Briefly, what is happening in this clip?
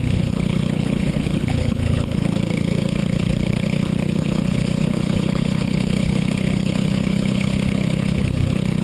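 Go-kart engine running hard on track, heard from on board the kart, a steady engine drone that dips briefly a few times as the throttle is lifted.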